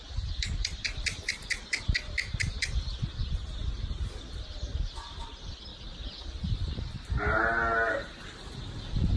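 A sheep bleats once, a single wavering bleat about a second long, near the end. Earlier, a rapid run of high, evenly spaced chirps, about five a second, lasts a couple of seconds and gives the loudest peaks.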